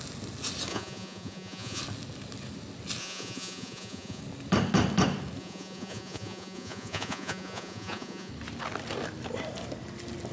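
Sliced onions frying in a stainless steel pot, stirred and scraped with a wooden spoon, with a low sizzle. About four and a half seconds in come three quick, loud knocks.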